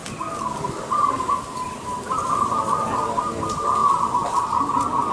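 Zebra dove (perkutut) singing its rapid, rolling coo, the notes starting in short phrases and running together almost unbroken from about two seconds in.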